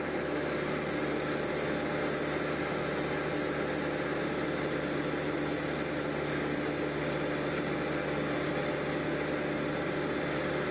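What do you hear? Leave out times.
Light propeller aircraft's engine and propeller droning steadily, heard from inside the cabin, with several steady hum tones and no change in power.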